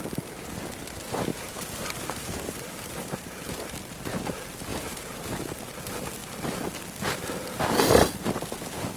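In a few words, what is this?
footsteps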